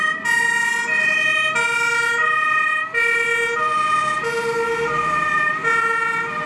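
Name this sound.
fire engine siren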